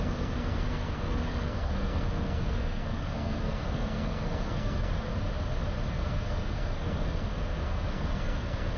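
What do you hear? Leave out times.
Walt Disney World monorail running at speed, heard from inside the car: a steady rumble from its rubber tyres on the concrete beam and its drive.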